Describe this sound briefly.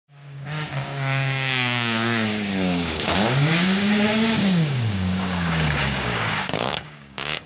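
Rally car engines revving hard as the cars splash through a shallow ford, the pitch climbing and dropping again and again through gear changes and lifts off the throttle, with sweeping passes.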